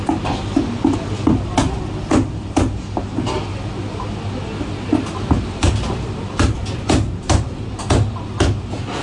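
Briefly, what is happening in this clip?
Chinese cleaver chopping marinated goose through the bone on a plastic cutting board.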